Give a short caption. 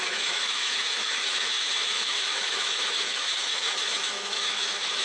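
Magic Bullet blender running loud and steady, blending a shake with ice cubes and frozen banana.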